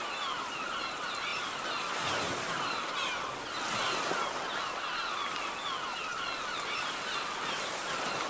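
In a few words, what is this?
sea waves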